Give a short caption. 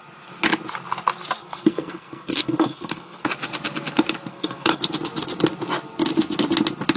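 Small screwdriver driving screws into the plastic case of a handheld RF signal generator, with a rapid, irregular run of small clicks and ticks.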